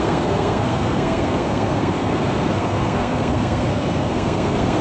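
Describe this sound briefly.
Steady rush of wind over the microphone of a Garmin VIRB action camera on a motorcycle riding at about 50 to 58 mph, an even roar with no distinct engine note.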